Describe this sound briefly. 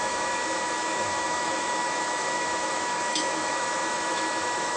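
Electric air blower running steadily with a whining hum.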